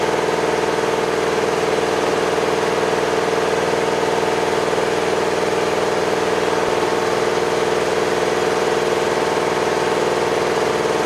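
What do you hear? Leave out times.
Steady mechanical drone of running machinery.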